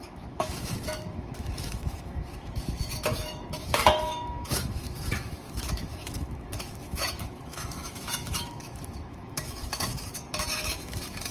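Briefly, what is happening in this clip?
Metal fire tool clanking and scraping inside a wood-burning stove's firebox as the burning logs are stoked, with a run of knocks and ringing clinks of metal on metal.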